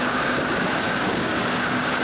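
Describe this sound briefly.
Steady rush and splash of river water churned up around a Land Rover Defender's wheel as it wades upstream, with the engine running low underneath.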